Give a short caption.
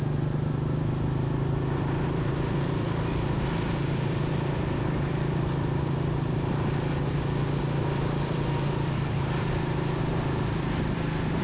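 Motorcycle engine running at a steady speed while riding, a constant low hum with road noise over it.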